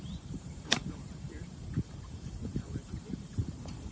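A golf iron striking a ball on a swing, one sharp click about a second in.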